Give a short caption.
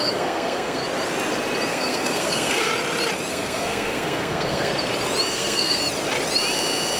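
High-pitched electric whine of 1/14-scale RC hydraulic machines, a Liebherr tracked excavator among them, working as the excavator digs and loads a dump truck.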